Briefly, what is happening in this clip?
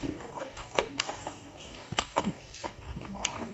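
Close, wet chewing and lip-smacking from people eating boiled pork and rice by hand, with irregular short smacks and clicks.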